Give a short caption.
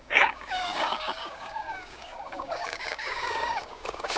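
Kerguelen (Antarctic) fur seals calling close up in a breeding colony. Several animals call at once, overlapping, each call wavering up and down in pitch.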